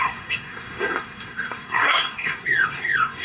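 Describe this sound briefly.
Three-week-old poodle puppies whimpering and squeaking.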